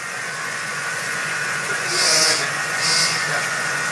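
Jeep Wrangler's engine running steadily at low revs, a low drone as it crawls slowly down a large rock, with short hissy noises about two and three seconds in.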